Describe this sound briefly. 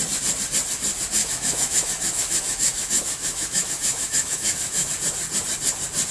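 Small hand saw cutting through a woody branch on a wooden block, in fast, even back-and-forth strokes.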